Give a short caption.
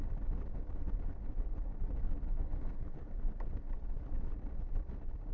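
Honda Forza 125 scooter, a single-cylinder 125cc, riding at road speed: its engine running steadily under a loud, fluttering rush of wind on the microphone and tyre noise.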